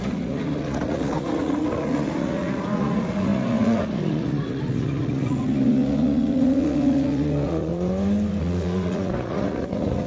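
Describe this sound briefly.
Several stock-car engines running hard, their pitch climbing and dropping over and over as the cars accelerate and slow around the track.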